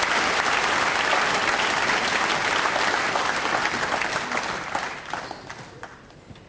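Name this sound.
applause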